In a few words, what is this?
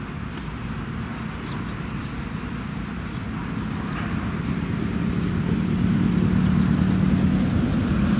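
engine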